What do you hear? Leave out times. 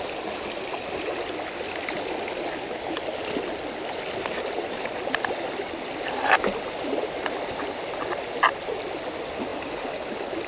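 Shallow rocky mountain creek flowing and babbling steadily over stones.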